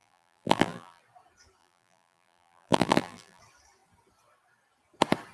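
Three short bursts of crackly popping, a little over two seconds apart, with near silence between them: audio dropout glitches on a video call whose connection is freezing.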